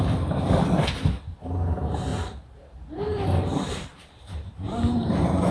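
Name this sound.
dog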